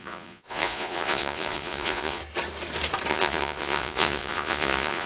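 Harbor Freight Badland 3-ton off-road floor jack rolling on its large wheels across loose gravel, stones crunching and rattling under it in a dense, uneven clatter. It starts suddenly about half a second in, after a low steady hum, and briefly lets up midway.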